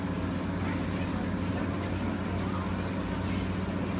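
Boat engine running at a steady, even pitch, with a constant hiss of water and wind over it.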